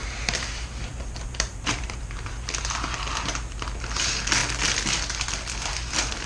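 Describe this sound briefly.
Plastic bags of Lego pieces crinkling, with plastic bricks clicking and rattling as they are handled and snapped together.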